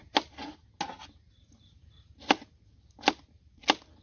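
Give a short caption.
A kitchen knife cutting okra into pieces.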